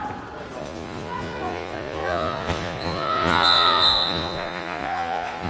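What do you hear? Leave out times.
A futsal ball being kicked and bouncing on the wooden floor of a sports hall, with short knocks among shouts and calls from players and spectators.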